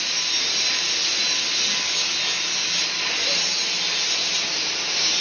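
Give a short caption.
KorWeld 350 A DC TIG welding arc on 16 mm stainless steel plate.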